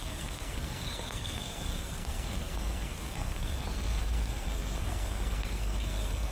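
Outdoor rural ambience: a steady faint hiss with a thin high insect-like tone, a few small clicks and knocks, and a low rumble around the middle.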